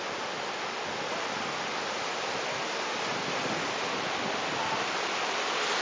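Ocean surf washing through shallow water, a steady rush of foam that swells near the end as a small wave breaks close by.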